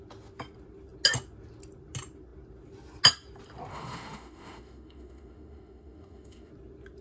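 Metal fork clinking against a white bowl several times, the two loudest clinks about one and a half and three and a half seconds in, followed by a short, softer scraping of the fork through the pasta. A steady low hum runs underneath.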